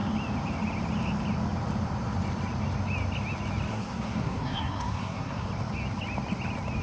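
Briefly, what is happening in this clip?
Birds chirping throughout over a steady outdoor hiss.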